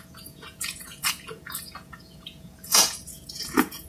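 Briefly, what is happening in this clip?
Close-up mouth sounds of eating corn on the cob: sparse wet clicks and smacks of chewing.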